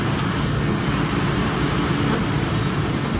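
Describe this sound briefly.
Tracked loader's engine running steadily at the worksite.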